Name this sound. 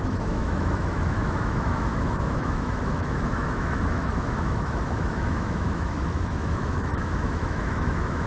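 ambient noise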